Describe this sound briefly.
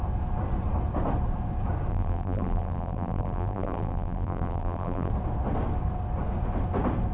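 JR East E129-series electric train (motor car KuMoHa E128-114) running at steady speed.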